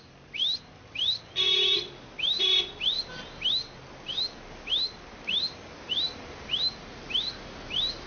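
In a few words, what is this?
whistling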